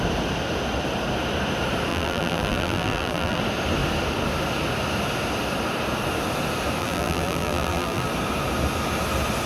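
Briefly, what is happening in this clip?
E7 series Shinkansen train pulling into the platform and slowing, with a steady rushing noise.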